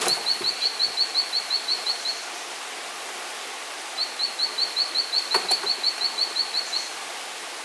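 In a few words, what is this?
animal call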